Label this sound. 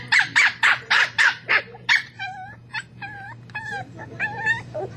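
dog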